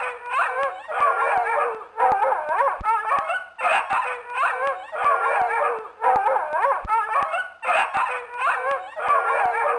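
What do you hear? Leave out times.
Dog barking loudly and continuously in rapid runs of barks.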